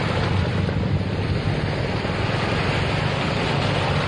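Small sea waves washing and breaking on a rocky sand shore, with wind buffeting the microphone and a steady low drone underneath.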